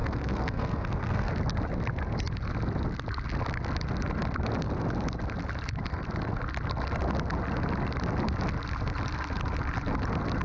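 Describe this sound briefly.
Heavy rain and wind buffeting on the microphone of a car driving through a rainstorm, with a constant low rumble and many sharp ticks of raindrops striking.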